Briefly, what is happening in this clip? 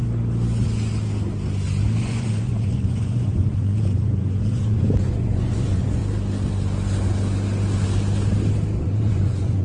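Outboard motor of a small inflatable boat running steadily at speed across choppy water, with wind noise on the microphone.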